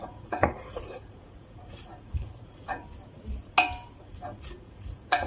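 Cooked spaghetti being turned with a wooden spoon in a stainless steel pot: scattered light knocks and scrapes of the spoon against the pot, roughly one every second.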